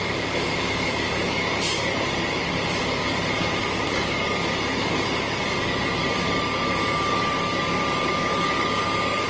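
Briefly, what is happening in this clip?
A vehicle's engine runs steadily as it drives slowly along, heard from inside the cab, with a constant low hum and a faint high whine over it.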